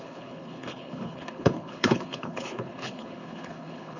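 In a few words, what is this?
tool knocks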